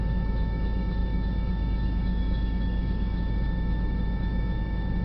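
Railroad crossing warning bell ringing steadily as the crossing signals warn of an approaching train, with a low rumble underneath.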